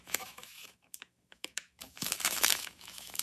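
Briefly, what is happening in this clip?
Crinkling and tearing in irregular bursts, with short quiet gaps between them.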